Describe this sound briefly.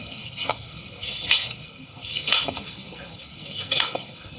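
Kitchen knife slicing peeled angleng bananas into thin strips on a wooden cutting board, the blade knocking the board with each cut.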